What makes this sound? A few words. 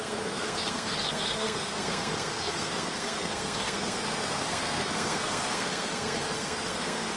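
waterfall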